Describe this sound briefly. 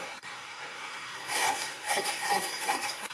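Metal clevis pin scraping and clinking in irregular bursts as it is pushed and twisted through the kickstand bracket's pivot holes, a tight metal-on-metal fit where weld had got into the hole.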